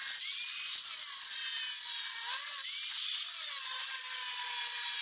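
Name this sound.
angle grinder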